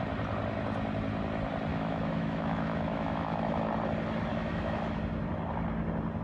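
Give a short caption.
Firefighting helicopter flying over the fire: a steady drone from its rotor and engine, with a rapid beat.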